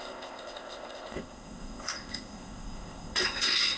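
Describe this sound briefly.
A machine tool running steadily with a 0.4 mm slitting saw turning.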